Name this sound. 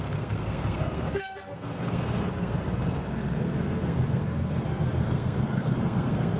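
diesel locomotive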